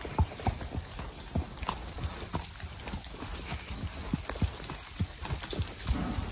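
A horse's hooves striking a wet dirt trail at a walk: soft, irregular thuds and clicks, a few a second.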